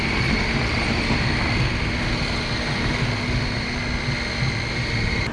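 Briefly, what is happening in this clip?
A motor running steadily: a low hum and a high whine over rushing noise.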